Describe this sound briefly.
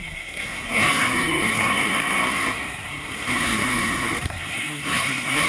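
Yamaha dirt bike engine revving up and down over and over as it is ridden through sand, the pitch rising and falling with the throttle.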